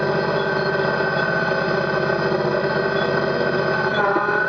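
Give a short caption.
Kubota BX compact tractor's three-cylinder diesel engine running steadily.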